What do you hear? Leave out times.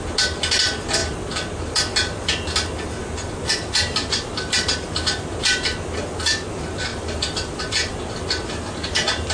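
Bolts being driven by hand into a metal desk frame's corner joint: a series of small metallic clicks and ticks from the tool and hardware.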